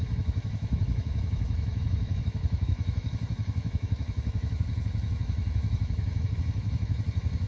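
ATV engine idling steadily, a low, even running sound with no break.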